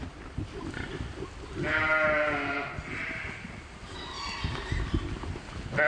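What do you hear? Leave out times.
Goats and sheep bleating, five separate calls spread over the stretch.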